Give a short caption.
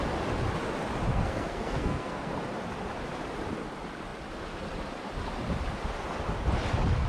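Sea surf washing steadily, with wind buffeting the microphone in gusts.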